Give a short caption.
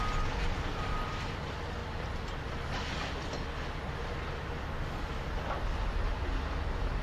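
Diesel engine of a Caterpillar hydraulic excavator running steadily while it demolishes a building, with a few sharp metal clanks and crashes of steel debris.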